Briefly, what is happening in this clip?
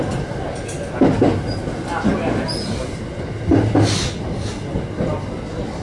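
Train wheels clacking over rail joints and points as the train slows into a station: the knocks come in pairs, further apart each time, over a running rumble that fades.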